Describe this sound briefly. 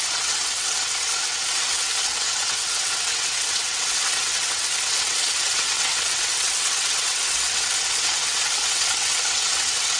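Chicken breast pieces frying in hot oil in a non-stick pan on high heat.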